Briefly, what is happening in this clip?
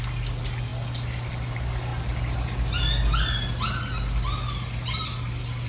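Water trickling in an aquaponic grow system over a steady low hum.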